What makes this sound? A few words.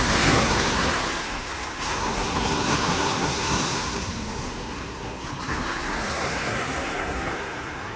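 ocean waves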